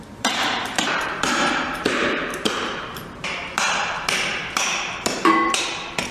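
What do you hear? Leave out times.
Repeated sharp chopping blows through a whitetail deer's backbone, splitting the carcass in half.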